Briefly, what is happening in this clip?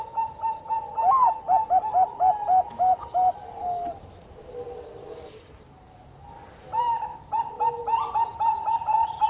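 Zebra dove (perkutut, Bangkok type) singing: two long bouts of evenly spaced cooing notes, each running into a faster rolling series of lower notes.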